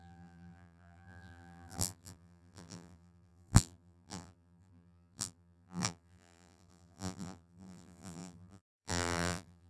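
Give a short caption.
Chickens clucking.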